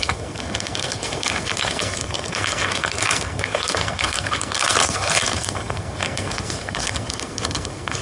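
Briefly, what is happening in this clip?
Shrink-wrapped trading-card boxes being handled: plastic wrap crinkling in irregular bursts.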